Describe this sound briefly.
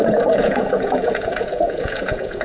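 A scuba diver's exhaled bubbles from the regulator, bubbling underwater.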